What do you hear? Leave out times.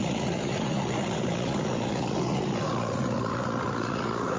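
Cessna 182T's Lycoming six-cylinder piston engine and propeller droning steadily in flight, heard inside the cabin.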